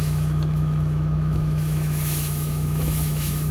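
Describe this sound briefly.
Jeep Gladiator's engine droning at low trail speed, heard from inside the cab. It is steady and low, and its pitch shifts briefly with the throttle a few times.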